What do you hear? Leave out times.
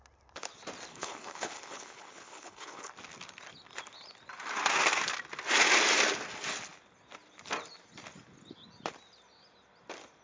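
A wheelbarrow load of stones and garden debris tipped out onto a plastic sheet.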